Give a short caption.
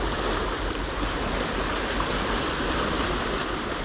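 Small sea waves washing and breaking over the boulders of a rock jetty, a steady hiss of surf.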